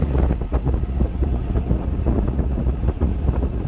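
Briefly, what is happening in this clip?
Wind rushing over a bike-mounted action camera's microphone while riding a road bike at about 45 km/h: a loud, steady low rush with frequent brief crackles.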